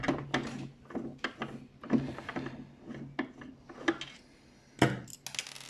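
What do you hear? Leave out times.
Plastic hull of a toy RC tank being handled during a repair: a run of irregular clicks, taps and small knocks.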